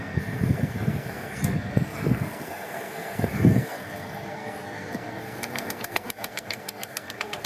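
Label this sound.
machine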